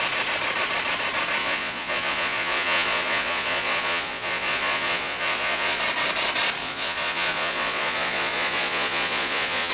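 Spirit box radio scanning rapidly through stations: a steady rush of static chopped into quick, even pulses.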